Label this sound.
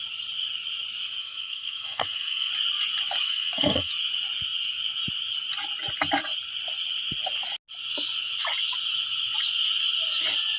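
frog and insect chorus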